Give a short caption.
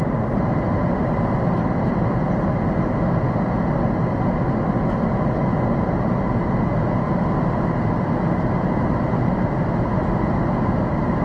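Steady cabin drone inside a Boeing 767-400ER: engine and airflow noise, with a faint steady whine on top.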